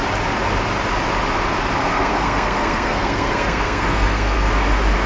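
Steady background hiss with a faint steady tone and a low rumble that grows louder about four seconds in.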